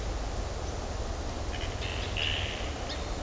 Soundscapes > Nature
Pender island birds in a forest near a dam and lake, airplane noise
Birds recorded in Pender island next to a lake, unfortunately lots of airplanes around
airplane, birds, forest, lake